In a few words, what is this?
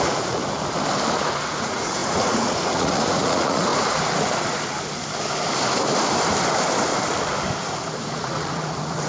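waves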